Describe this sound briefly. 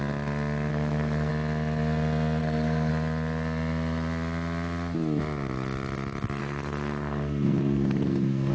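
Honda CBR250R Repsol-edition sportbike's single-cylinder engine through an M4 slip-on exhaust, pulling through several upshifts: the note climbs and drops back at each shift.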